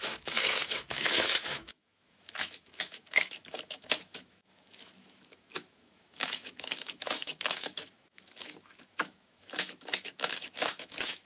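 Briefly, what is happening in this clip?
Slime being pressed and squeezed by hand, in a run of short clips that break off sharply: dense crackling and popping from a crunchy bead-filled slime, a quieter stretch of rubbing and crinkling under a layer of paper.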